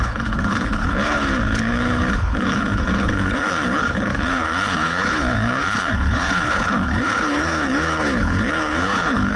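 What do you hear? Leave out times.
Kawasaki KDX 220 two-stroke single-cylinder dirt bike engine heard from on the bike, revving up and down continually as it is ridden over rough trail.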